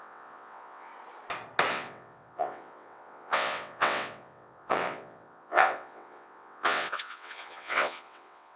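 Pine workbench base being knocked together at its mortise-and-tenon joints: about eight sharp wooden knocks, each with a short ring, spaced half a second to a second apart, then a flurry of lighter clatter near the end.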